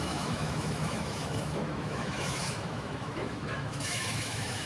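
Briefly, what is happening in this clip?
Steady mechanical running noise.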